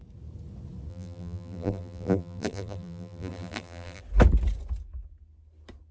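Keys jangling with several sharp clicks, then a car door shutting with a deep thump about four seconds in.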